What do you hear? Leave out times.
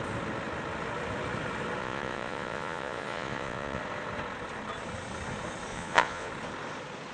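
Scania hook-lift truck's diesel engine running at low revs as the loaded truck creeps forward.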